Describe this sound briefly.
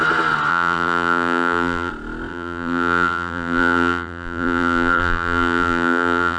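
Dirt bike engine revving up and down while riding, its pitch rising and falling repeatedly, with clatter and a few sharp knocks from the bike over rough ground.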